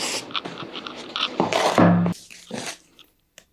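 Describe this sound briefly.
Cardboard box being handled and opened: rustling, crunching and tearing of cardboard and packing tape.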